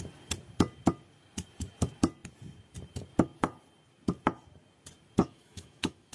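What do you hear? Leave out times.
Stone pestle pounding ginger and garlic in a stone mortar.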